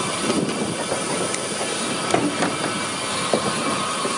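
No. 2 steam locomotive running slowly, heard from just behind its cab: a steady mix of steam hiss and rolling rail rattle, with a faint steady whine and a few light knocks.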